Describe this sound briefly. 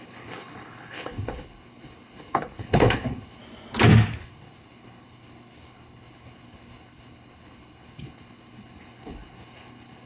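Driver's door of a 1969 Camaro opened.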